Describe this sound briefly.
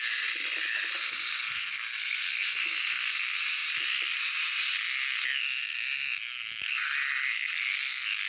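Loud, steady high-pitched chorus of cicadas buzzing, with light rustles and taps of a plastic bottle being handled underneath.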